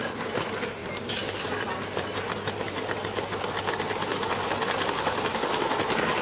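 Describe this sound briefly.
A Lego train's small electric motor whirring as it runs along plastic track, heard close from on board, with a fast, rattling clatter of wheels over the track.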